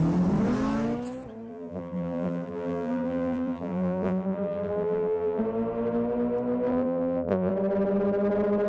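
Honda B-series inline-four engine at high revs, pulling hard through the gears. A quick climbing rev comes in the first second and a half. Then a steady rising note drops sharply at upshifts about four and seven and a half seconds in.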